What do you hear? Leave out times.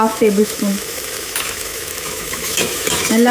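Metal spoon stirring masala in a stainless steel pressure cooker over a light sizzle.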